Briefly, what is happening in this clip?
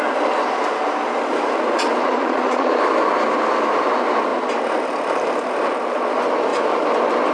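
Cabin ride noise of a Mercedes-Benz Citaro C2 G articulated city bus under way: a steady blend of engine, running gear and road noise, with a few faint rattling clicks.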